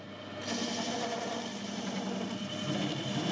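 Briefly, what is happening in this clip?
Metal lathe turning off weld from a lawnmower pulley's boss. Under a steady hum.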